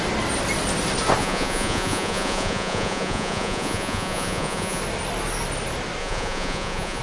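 Steady engine and road noise inside a moving bus, heard from the middle of the passenger cabin, with a short knock about a second in.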